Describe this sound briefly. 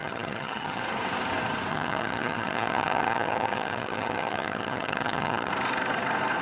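US Coast Guard MH-65 Dolphin twin-turbine helicopter hovering low over the water: a steady turbine whine under the rotor's rush, swelling and easing slightly as it holds position.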